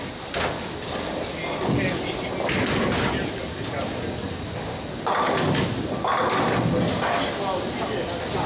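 Ten-pin bowling alley: a bowling ball rolling down the lane and pins crashing, over the continuous rumble of balls and pinsetters on neighbouring lanes. Loud bursts of clatter come about two and a half seconds in and again around five and a half to six and a half seconds in.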